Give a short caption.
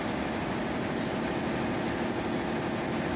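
Mack MP8 inline-six diesel truck engine running on a test stand.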